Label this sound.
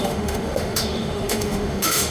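kitchenware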